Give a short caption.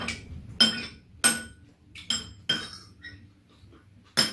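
Metal spoons and chopsticks clinking against porcelain bowls and a metal tray during a meal: scattered sharp, ringing clinks.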